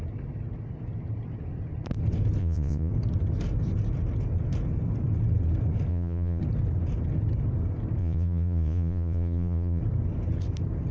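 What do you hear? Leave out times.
Car driving on a broken, potholed asphalt road, heard from inside the cabin: a steady low rumble of engine and tyres with scattered knocks and rattles over the bumps.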